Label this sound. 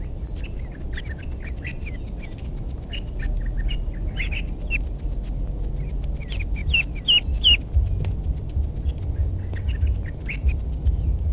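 duckling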